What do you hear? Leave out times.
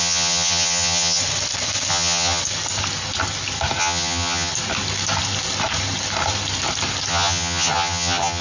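Sliced shallots frying in hot oil in a pan.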